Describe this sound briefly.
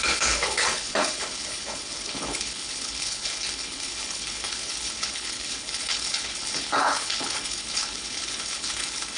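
Rice, egg and sliced pork sizzling steadily in a hot wok, stir-fried with a metal ladle.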